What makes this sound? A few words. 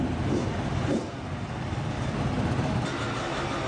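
motorcycle engine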